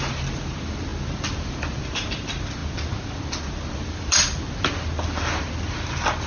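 Light clicks and handling of a waist pack's strap and buckle, with one sharp click about four seconds in as the plastic buckle snaps shut, and a few softer clicks after it.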